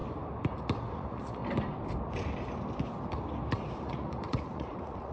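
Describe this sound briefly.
Basketballs being dribbled on a hard court.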